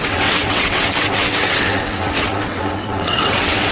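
Cloth rag rubbing over steel valve springs as they are wiped clean, a soft scrubbing that grows fainter after about two seconds.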